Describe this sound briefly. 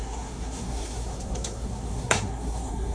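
Railcar restroom toilet flushing into its stainless steel bowl.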